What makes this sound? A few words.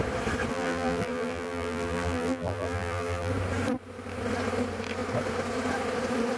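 honeybees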